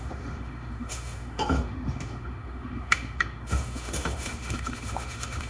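Wire whisk and wooden spoon stirring a thick flour, butter and water paste for béchamel in a stainless steel saucepan. Scattered clicks and scrapes of the utensils against the pot sound over a steady low hum.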